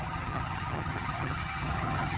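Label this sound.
motorcycle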